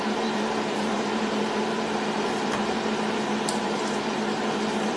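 Steady electric hum of an appliance fan motor, two steady tones over an even hiss.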